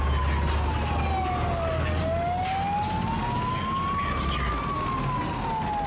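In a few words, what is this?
siren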